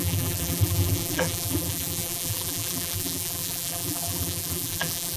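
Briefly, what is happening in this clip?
Julienned vegetables (cabbage, capsicum, carrot) sizzling steadily in hot oil in a nonstick wok while being stirred with a spatula.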